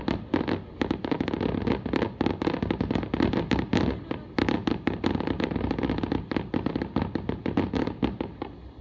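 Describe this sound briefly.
Aerial fireworks shells bursting in a rapid, unbroken barrage.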